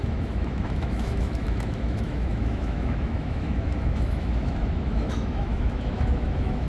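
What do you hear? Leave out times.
Wind buffeting the phone's microphone, a steady low rumble, over faint outdoor city traffic.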